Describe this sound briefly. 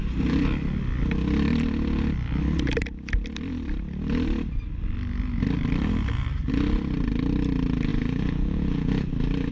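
Enduro dirt bike engine recorded on board while racing, its revs rising and falling with the throttle and easing off briefly several times, with a few sharp knocks along the way.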